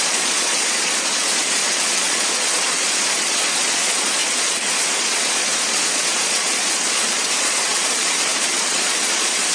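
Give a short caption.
Heavy rain falling steadily, a dense even hiss of a downpour.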